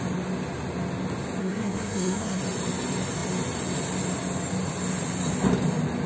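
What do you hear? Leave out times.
Heavy diesel engines of a Cat 6030 hydraulic mining shovel and a haul truck running steadily under load as the shovel loads rock, a deep continuous drone with a couple of short knocks.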